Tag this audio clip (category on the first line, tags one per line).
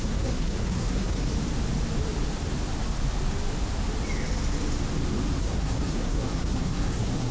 Soundscapes > Nature
artistic-intervention
weather-data
phenological-recording